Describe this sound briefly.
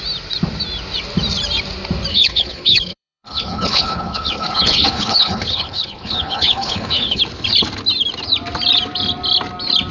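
Baby chicks peeping constantly, a dense run of short, high-pitched cheeps.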